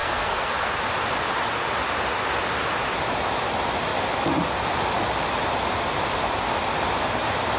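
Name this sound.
rushing noise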